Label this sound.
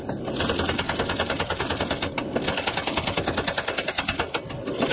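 power hammer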